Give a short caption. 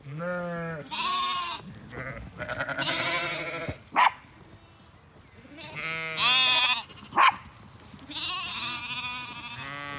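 Zwartbles sheep and lambs bleating call after call, some calls deep and some higher-pitched, with a wavering tremble. Two sharp knocks stand out between the calls.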